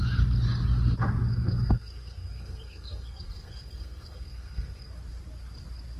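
A steady low rumble and hiss from a wood fire and an oil-filled cast-iron skillet for about two seconds, which cuts off suddenly. Quieter outdoor ambience follows: a steady high insect buzz, like crickets, with faint scattered bird chirps.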